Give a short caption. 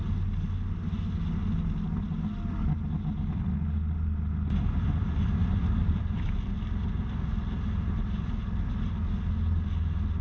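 Motorcycle engine running steadily at cruising speed, with heavy wind rush and road noise on the microphone.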